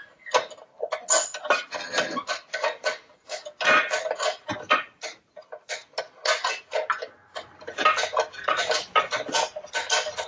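Tonka toy crane's hand-cranked cable winch clicking as it is turned, in quick, uneven runs of ticks with a short pause a little past halfway.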